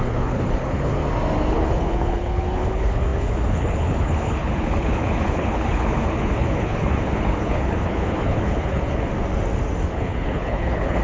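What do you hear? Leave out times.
Honda CBF600's inline four-cylinder engine pulling along on the road.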